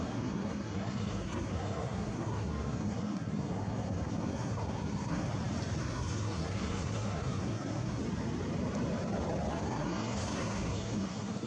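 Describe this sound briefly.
Steady road-traffic noise, a continuous rush that swells and fades a few times as vehicles pass.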